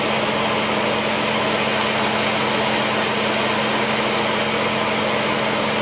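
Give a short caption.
Steady mechanical hum in the room, with a soldering iron working the pins of an ESP32 module.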